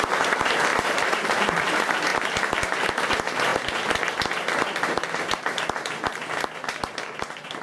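Audience applauding at the end of a tune, the clapping thinning out and dying away near the end.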